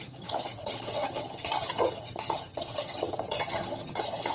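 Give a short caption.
Metal spoon scraping and clinking against a stainless steel bowl in quick, repeated strokes, mixing chopped guava.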